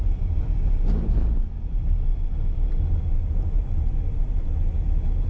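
Car driving along a dirt road, heard from inside the cabin: a loud, steady low rumble of tyres on the dirt and the running engine.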